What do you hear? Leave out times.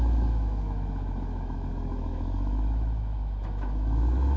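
Caterpillar D6R XL bulldozer's diesel engine working.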